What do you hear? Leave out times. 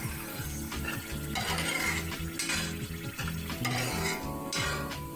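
Homemade pethe wadiyan frying in hot mustard oil in an aluminium kadhai, sizzling, while a steel spoon stirs, scrapes and clinks against the pan and lifts the fried wadiyan out.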